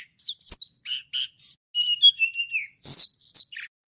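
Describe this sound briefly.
Hill blue flycatcher (sulingan gunung) singing a long, unbroken run of varied high whistled phrases, with quick rising and falling notes.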